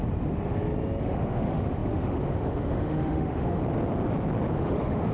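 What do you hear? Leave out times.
Kawasaki Z1000 inline-four motorcycle engine running at road speed under heavy wind rush over the microphone.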